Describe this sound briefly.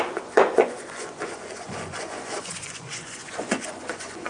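Plastic inner fender liner of a Volkswagen Jetta being pushed and worked into place in the front wheel well by hand: irregular scraping, rustling and sharp clicks of the flexible plastic.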